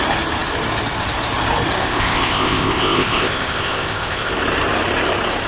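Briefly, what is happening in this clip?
Diesel engine of a Scania heavy-haul truck running steadily, an even low hum with no changes in pitch.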